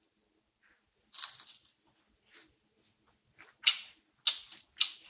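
Several sharp clicks and taps close to the microphone over a quiet room, with the loudest in a quick run about four to five seconds in: hands handling the phone or an object near it.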